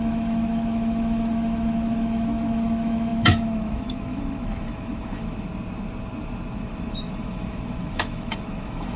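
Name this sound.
machine hum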